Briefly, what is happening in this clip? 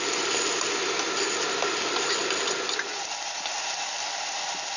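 Beef strips sizzling as they fry in olive oil in a stainless steel pan.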